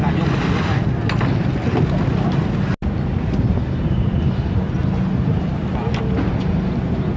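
Steady outdoor background noise: a low rumble with indistinct voices and a few light knocks, cutting out for an instant about three seconds in.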